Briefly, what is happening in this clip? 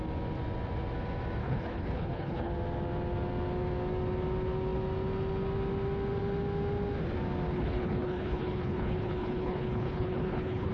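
Kawasaki 1000 sport bike's inline-four engine pulling at high revs at highway speed under a heavy rush of wind.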